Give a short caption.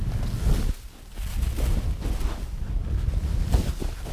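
Wind buffeting the camera microphone as a snowboard rides fast through deep powder.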